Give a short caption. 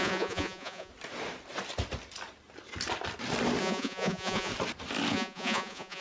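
Packaging being handled during an unboxing: cardboard, foam packing sheets and plastic-bagged parts rustling, scraping and crinkling, with irregular knocks and clicks.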